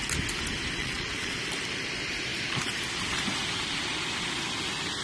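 Steady rushing of water pouring over a weir, with a few small splashes from a hooked pike thrashing at the surface.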